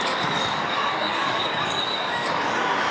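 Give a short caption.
Busy volleyball hall din: crowd and player chatter echoing in a large hall, with scattered sharp ball hits and knocks and a thin steady high-pitched tone through most of it.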